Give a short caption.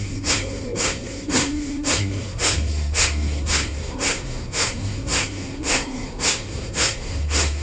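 Breath of fire.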